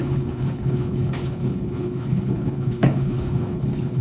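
Steady low room hum, with a faint click a little after a second in and a sharper single knock about three seconds in.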